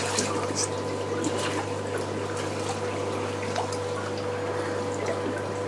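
Water sloshing and splashing in a large aquarium as a big long-handled fish net is worked through it to release a fish, with a few short sharp splashes, over a steady hum.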